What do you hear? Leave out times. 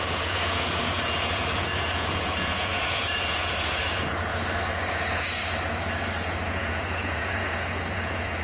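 VIA Rail LRC passenger train rolling past and pulling away: a steady low rumble of wheels on rail that slowly fades.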